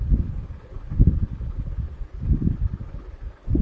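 Uneven bursts of low rumbling noise on the microphone, with almost nothing in the higher pitches.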